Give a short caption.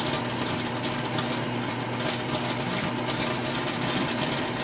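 GoldStar microwave oven running with broken flood lamp bulbs inside turned to glowing plasma: a steady dense crackling buzz from the arcing plasma over the oven's low hum.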